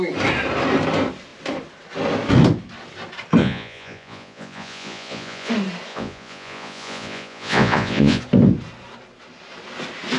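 A large plywood bulkhead panel being shifted by hand, scraping and rubbing against the hull and woodwork, with several knocks of wood on wood. The heaviest knocks come near the end.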